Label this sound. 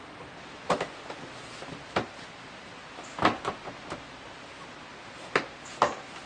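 plastic panel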